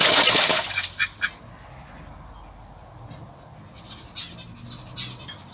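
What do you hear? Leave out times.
Miniature Silver Appleyard duck bathing in a shallow tub.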